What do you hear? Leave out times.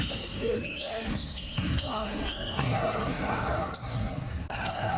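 Live basketball play in a gym: a basketball bouncing on the hardwood court with many short knocks, and players' voices calling out now and then.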